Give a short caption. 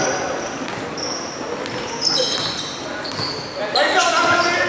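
Basketball game play on a hardwood gym court: a ball bouncing with players' voices calling out, echoing in the large hall.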